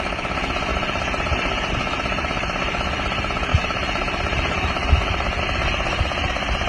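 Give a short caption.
Small engine driving a concrete mixer, running steadily.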